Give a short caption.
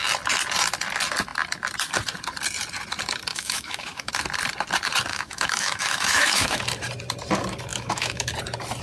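A die-cast toy car's blister pack being torn open by hand: the cardboard card ripping and the clear plastic bubble crinkling and crackling in many short, irregular bursts.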